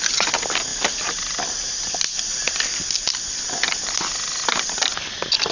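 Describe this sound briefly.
Dry sticks and twigs snapping and clattering as firewood is broken and gathered by hand.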